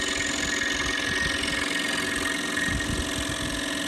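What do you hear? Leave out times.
Electric scroll saw running steadily with its blade cutting through small pieces of wood.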